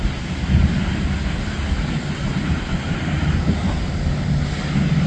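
Steady low engine drone of a flybridge sportfishing boat running at speed, with the rush of water from its wake.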